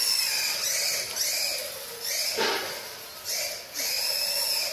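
Tamiya Grasshopper RC buggy's small stock brushed electric motor and gears whining in short throttle bursts, the high pitch rising and falling about once a second, with a brief louder rush about halfway through.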